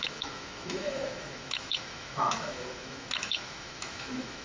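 Computer mouse clicking three times. Each click is a quick double tick, and the clicks come about a second and a half apart.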